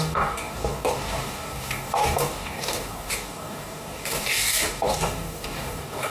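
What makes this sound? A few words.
mortar and pestle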